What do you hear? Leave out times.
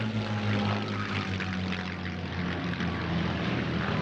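Rolls-Royce Merlin V12 piston engines of low-flying propeller fighters passing overhead, the engine note sliding gradually down in pitch as they go by.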